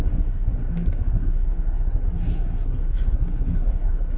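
Steady low rumble of a running car heard from inside the cabin, with a faint constant high tone above it.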